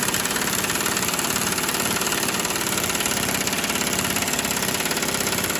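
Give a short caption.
Impact wrench hammering continuously on a subframe bolt through a long socket extension: a steady, rapid rattle of blows while the bolt is being broken loose.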